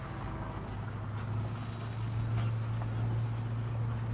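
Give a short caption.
Freight train's tank cars rolling past: a steady rumble of steel wheels on rail, broken by irregular clicks and clanks as wheels pass over rail joints.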